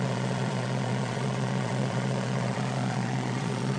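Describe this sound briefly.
An engine idling: a steady, low, even hum that does not change.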